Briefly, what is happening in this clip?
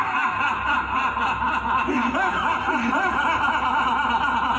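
Crowd of many voices talking and calling out at once, a dense, continuous hubbub.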